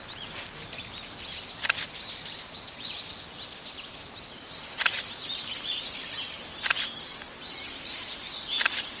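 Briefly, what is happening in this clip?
Birds chirping in a wooded gorge.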